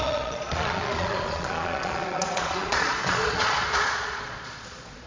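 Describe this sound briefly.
A handball bouncing and striking the floor of a sports hall, with sharp knocks scattered through, amid people's voices calling out during play.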